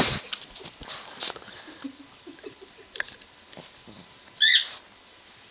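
Boston Terrier nosing and bumping against the phone, with rustling and small knocks, then one short, high squeaky whine about four and a half seconds in.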